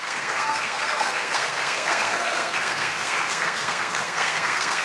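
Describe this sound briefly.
Audience applauding.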